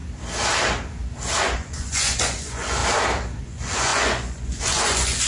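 A person blowing through pursed lips onto wet acrylic pour paint to push it across the canvas. It comes as a series of soft, breathy puffs, about one a second.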